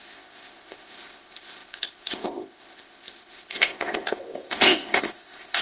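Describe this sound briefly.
Scattered clicks, clinks and rattles of the hard plastic and metal parts of an HP LaserJet M607 fuser assembly being handled and fitted back together by hand.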